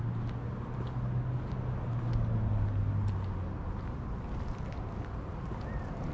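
A motor vehicle passing: its low engine hum dips slightly in pitch and fades out about three and a half seconds in, over steady outdoor noise.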